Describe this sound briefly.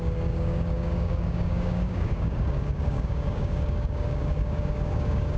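Mazda MX-5 Mk1's four-cylinder engine being driven hard on track.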